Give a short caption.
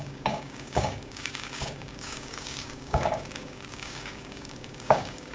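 Wooden spoon stirring and turning over thick, moist rice in a stainless steel pot.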